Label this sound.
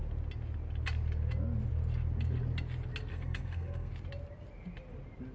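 folding shovel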